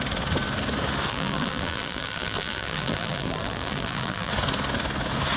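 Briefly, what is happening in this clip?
Helicopter coming in to land, its rotor beating steadily with engine noise over it.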